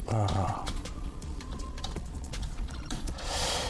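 A few scattered keystrokes on a computer keyboard, soft and irregular.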